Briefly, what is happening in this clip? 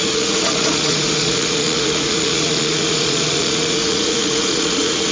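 Kobelco crawler excavator's engine and hydraulics working hard with a steady whine, a lower hum cutting in and out as the machine hauls itself up onto a flatbed truck.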